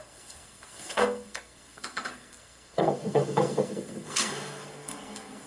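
Knocks and rustling as a nylon-string classical guitar is picked up and handled. About halfway through, its strings are bumped and ring briefly, then fade; a sharp click follows a second later.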